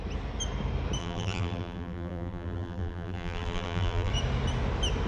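Whiteboard marker squeaking in short, high chirps while writing, over a steady low rumble that grows louder after about three seconds.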